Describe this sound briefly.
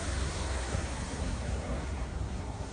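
Steady rushing splash of a tall fountain jet falling into its pool, over a low rumble of wind on the microphone.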